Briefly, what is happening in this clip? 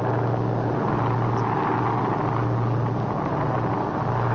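Steady, low drone of a B-29 Superfortress's four radial piston engines in cruising flight, swelling and easing slightly.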